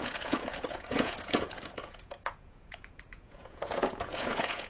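Hands rummaging through a cardboard box of assorted electrical switches: plastic bags crinkling and small switches clicking against one another, with a short lull a little past halfway broken by a few sharp clicks.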